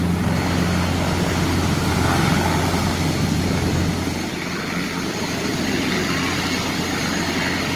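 Airbus EC725 Caracal twin-turboshaft helicopter hovering low, its main rotor giving a loud, steady low thrum over the hiss of the turbines. It eases slightly about halfway through, then builds again.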